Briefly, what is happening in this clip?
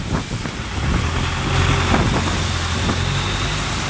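Longtail boat's engine running steadily as the boat travels along a canal, with water rushing past the hull.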